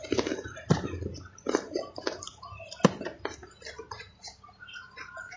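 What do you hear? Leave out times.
Wet chewing and lip-smacking of a person eating rice by hand, a string of many small clicks and smacks.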